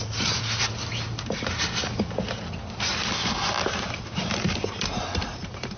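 Rustling and scuffing of loose-fill attic insulation being pushed back into place by hand, in several stretches, with scattered light knocks.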